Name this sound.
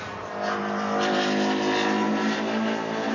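race car engine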